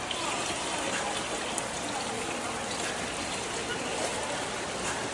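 Pool water churning and lapping steadily around a swimmer treading water, his hands sculling at the surface.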